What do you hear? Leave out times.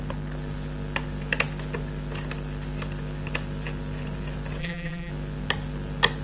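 Scattered clicks and light taps of a small screwdriver and metal parts as the screws holding a laptop's copper-piped heatsink and fan assembly are undone and the assembly is lifted off.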